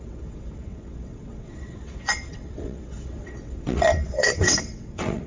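A ceramic lid clinking against a ceramic mug as it is handled and lifted off. One sharp ringing clink comes first, then a quick run of several clinks about a second and a half later.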